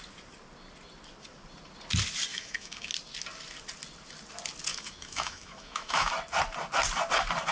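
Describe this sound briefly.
Hand saw cutting through dry dead branches of a fallen conifer, in several bursts of quick back-and-forth strokes.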